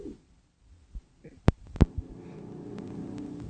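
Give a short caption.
Muffled film soundtrack playing from a television, heard through a phone's microphone: two stretches of low, humming sound with faint pitched tones in it, broken by several sharp clicks or knocks.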